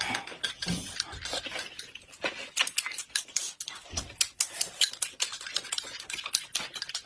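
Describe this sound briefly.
Close-miked eating sounds.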